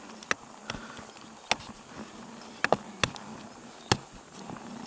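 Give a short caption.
Footsteps crunching on hard, frozen snow.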